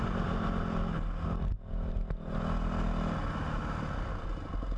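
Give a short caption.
Yamaha YZ250F four-stroke single-cylinder dirt bike engine, heard from the rider's helmet camera.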